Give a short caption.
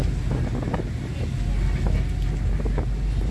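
Strong wind buffeting the microphone on the deck of a moving ferry, over a steady low rumble.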